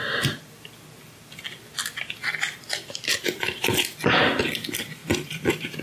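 Playing cards being drawn off a deck and gathered into a hand: a quick run of faint clicks and snaps from about two seconds in.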